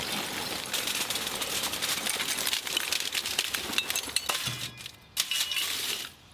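Lump charcoal poured from a paper bag, the pieces clattering and clinking onto a foil-lined pit floor in a dense, continuous run. There are two short breaks in the pouring near the end, and it stops just before the end.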